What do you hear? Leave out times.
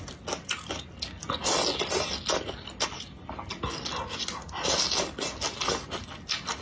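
Close-miked eating: chewing and slurping rice noodles in spicy soup.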